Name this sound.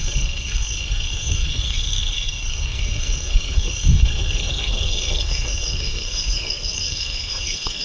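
insects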